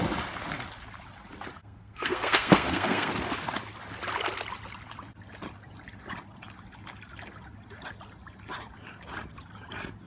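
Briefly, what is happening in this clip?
Pool water splashing and sloshing as a dog swims and paddles, with several louder bursts of splashing.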